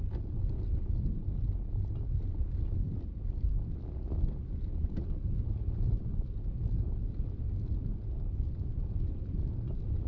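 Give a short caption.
Wind buffeting the microphone of a camera riding along on a bicycle: a steady, loud low rumble, with a few faint ticks.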